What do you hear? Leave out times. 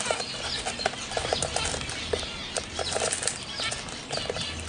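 Young zebra finches in a cage, pecking and shuffling in grit: a busy scatter of small ticks and clicks, short calls and brief wing flutters.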